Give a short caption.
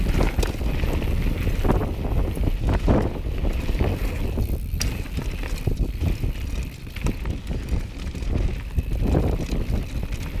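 Mountain bike descending a rocky gravel singletrack: wind buffets the bike-mounted camera's microphone in a steady low rumble, while the tyres and the frame and suspension rattle and knock over stones.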